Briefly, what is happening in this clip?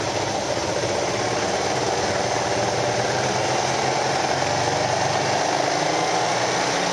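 Kawasaki KLR650's single-cylinder engine running as the motorcycle rides along, its pitch rising and falling with the throttle over a steady rushing noise.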